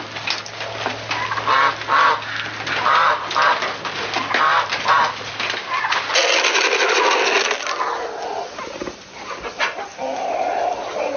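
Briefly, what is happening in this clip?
Farm poultry calling over and over in short, repeated calls.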